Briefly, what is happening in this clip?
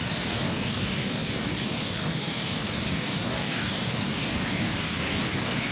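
Flash flood of muddy, debris-laden water rushing down a stone-walled channel: a loud, steady rushing noise with no letup.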